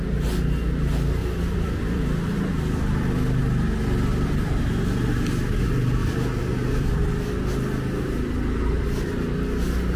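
A motor vehicle engine running out of sight, a low steady hum that grows louder in the middle and then eases off.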